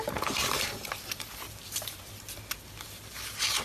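Journal pages of paper and card being handled and turned: a few soft, brief rustles and taps about half a second in and again near the end, quiet in between.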